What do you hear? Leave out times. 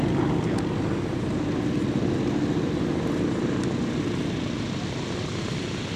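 North American Harvard trainer's 600 hp Pratt & Whitney R-1340 Wasp radial engine and propeller droning steadily.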